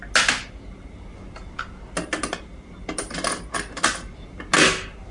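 Plastic and metal clicks and clacks from a Nakamichi 600 II cassette deck being handled: a cassette is loaded into the open well and the cassette door is pushed shut, the loudest clack about four and a half seconds in.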